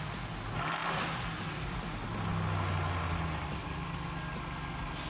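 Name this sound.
truck engine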